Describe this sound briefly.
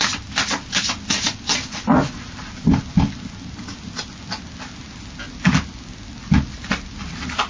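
A deck of Fairy Oracle cards being shuffled and handled by hand.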